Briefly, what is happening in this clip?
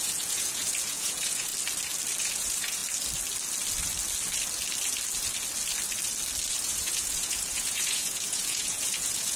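Heavy rain falling steadily onto bare ground: a dense hiss thick with small drop impacts.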